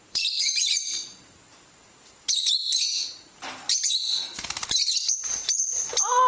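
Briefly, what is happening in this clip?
Young lovebirds chirping in short, high-pitched bursts.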